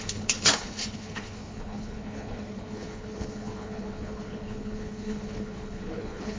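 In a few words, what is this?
coins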